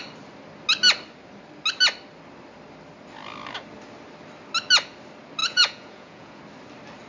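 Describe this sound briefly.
Rose-ringed (green ringneck) parakeets giving short, high-pitched calls in quick pairs, six pairs in all.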